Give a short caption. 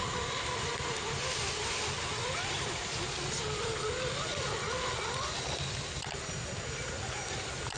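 Radio-controlled scale truck's small electric motor whining, its pitch rising and falling with the throttle.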